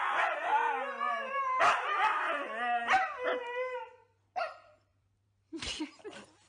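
A dog barking and yelping in a rapid run of pitched calls for about four and a half seconds, then, after a short pause, a few brief sharp sounds.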